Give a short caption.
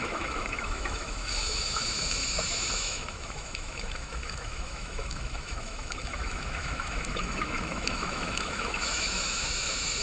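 Scuba diver breathing through a regulator, heard underwater.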